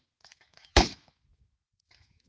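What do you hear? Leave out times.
Pistol-caliber carbine firing a string of single shots at a match stage.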